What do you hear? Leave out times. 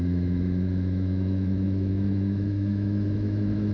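2018 Suzuki GSX-R1000R's inline-four engine running at low road speed, heard close from on the bike.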